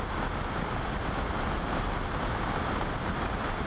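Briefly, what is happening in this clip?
Flexwing microlight trike's engine and pusher propeller running steadily in level flight, a constant drone mixed with a dense rush of air.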